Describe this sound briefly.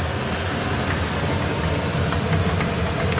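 A steady machine-like hum over the soft scraping of a silicone spatula stirring thick rice-and-milk pudding in a nonstick pan.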